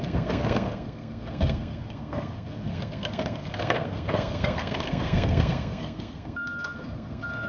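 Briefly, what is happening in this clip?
Case backhoe loader running as it rams a house front, with repeated crashing and crunching of metal siding and wood framing.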